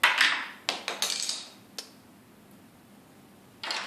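A sprue of injection-molded white POM plastic parts clattering and scraping as it is handled and set down on a tabletop: several knocks and rattles in the first two seconds, then quiet room tone.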